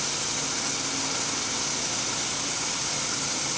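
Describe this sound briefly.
Logmaster LM1 bandsaw mill running steadily at full cut, its band blade sawing lengthwise through a pine cant to split off boards.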